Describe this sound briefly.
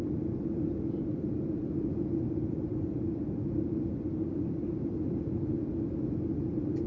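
Cabin noise inside a GOL Boeing 737 airliner in cruise: a loud, steady drone of the jet engines and rushing air with a constant deep hum.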